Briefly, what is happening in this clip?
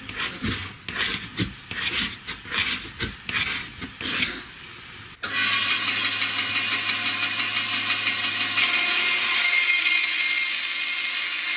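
Benchtop band saw running and cutting through PVC pipe.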